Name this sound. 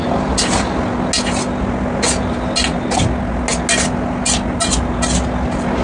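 fork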